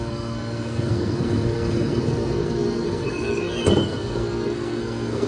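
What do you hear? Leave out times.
Hydraulic baler's electric motors and hydraulic pumps running with a steady hum.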